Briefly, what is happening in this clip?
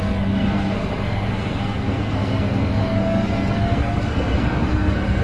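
Boat engine running steadily: a low hum with a faint higher whine that wavers in pitch.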